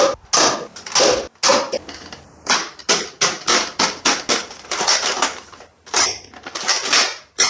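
A toy foam-dart blaster's plastic mechanism clacking in a quick, regular run of short sharp strokes, about two to three a second, with a short break a little after the middle.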